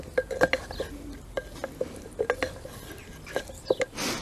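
Wooden spoon stirring stew in an unglazed ceramic cooking jar, tapping irregularly against the pot's wall in light, briefly ringing knocks. A short soft hiss comes near the end.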